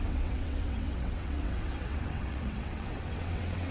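Double-decker bus engine running close by with a deep steady rumble over general traffic noise, and a short hiss near the end.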